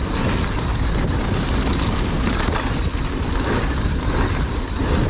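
Wind buffeting the microphone over the rattle and clatter of a downhill mountain bike riding a rough trail, with many short knocks.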